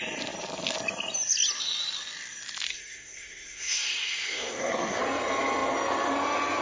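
Jungle ambience: scattered bird calls and chirps over a steady high insect-like hiss, with a fuller rushing swell coming in about four and a half seconds in.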